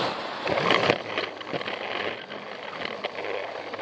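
Battery-powered Plarail toy train running on plastic track, heard from a camera riding on the train: a steady rattle of the motor and wheels with irregular clicks over the track joints, a cluster of louder clicks about a second in.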